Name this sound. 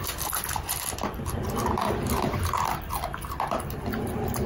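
dog eating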